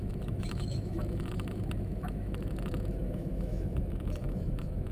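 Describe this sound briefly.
A Porsche 718's 4.0-litre flat-six pulling away slowly, heard from inside the cabin as a steady low rumble with a few light knocks.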